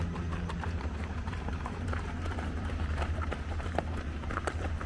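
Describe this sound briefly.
Running footsteps of cross country runners on a dirt trail.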